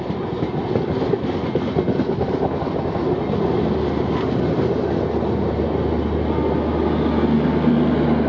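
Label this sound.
train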